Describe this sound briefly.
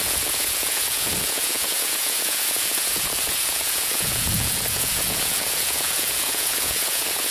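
Steady rain falling on the leaves and ground of a woodland, a dense even hiss.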